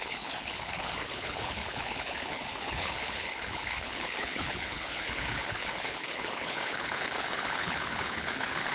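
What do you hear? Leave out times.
Steady rush of rainwater runoff flowing down a street in heavy rain.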